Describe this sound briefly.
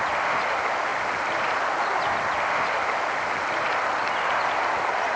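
Steady rushing of flowing river water, with a few faint high chirps.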